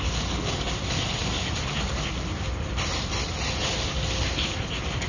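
Dry fallen leaves rustling and crackling as puppies scamper through them chasing a flirt-pole lure, with a person's footsteps in the leaves, a continuous patter of small crunches.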